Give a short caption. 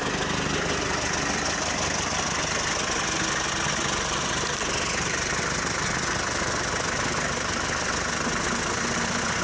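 Road traffic of cars and trucks running close by.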